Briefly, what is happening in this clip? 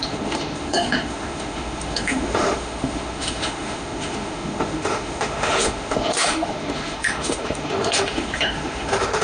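A plastic fork and a wooden spoon scraping and clinking against a glass bowl while the last noodles are fished out, in short, irregular clicks and scrapes.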